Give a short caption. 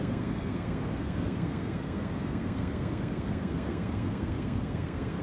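Fast mountain river rushing over rocks: a steady, even roar of white water.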